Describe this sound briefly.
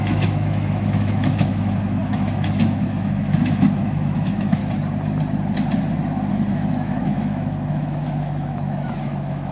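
Alan Keef No. 54 "Densil", a 10¼-inch gauge miniature diesel locomotive, running steadily as it hauls a passenger train past.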